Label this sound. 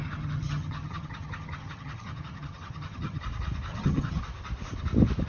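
dog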